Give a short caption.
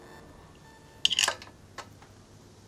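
Small clicks and a short rattle of crimped wire terminals being handled and fitted onto a starter motor's solenoid.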